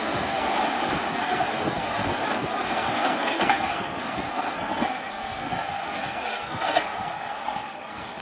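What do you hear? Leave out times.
An Indian Railways WAP5 electric locomotive's two-note horn blares and drops slightly in pitch as it passes.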